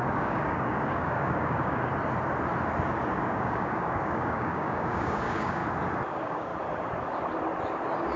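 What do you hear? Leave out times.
Steady outdoor background rumble and hiss.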